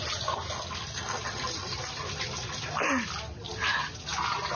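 Shore water running from a hose through a two-stage Riva drinking-water filter and pouring out of the outlet in a steady stream, splashing as it lands.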